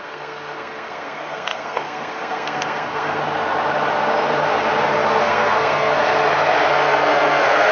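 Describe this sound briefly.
Freight train led by a diesel locomotive approaching, its engine drone growing steadily louder as it comes onto the bridge, with a faint high whine above it.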